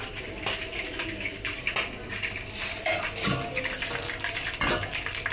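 A metal ladle knocking against a stainless steel pot as bone broth is scooped and poured over pieces of bread, giving a few sharp clinks and some splashing of liquid.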